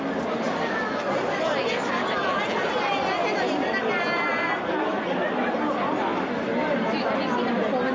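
Crowd chatter: many people talking at once close around, their voices overlapping into a steady babble. One nearer voice stands out about two and a half to three and a half seconds in.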